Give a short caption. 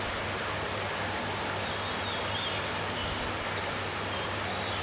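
Shallow river flowing steadily over a stony bed, an even rushing of water.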